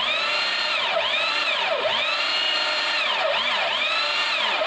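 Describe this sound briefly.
INGCO ID6808 680-watt corded drill driving a hole saw through a wooden board under load.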